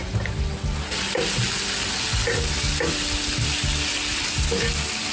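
Green asparagus sizzling in a hot frying pan. Metal tongs click against the pan about five times as the asparagus is stirred and turned. The sizzle swells up about half a second in.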